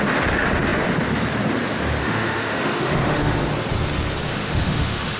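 Heavy rain falling with thunder rumbling in low, uneven rolls.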